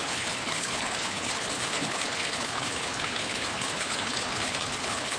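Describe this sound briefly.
Steady rain falling: an even hiss with many sharp individual drop hits.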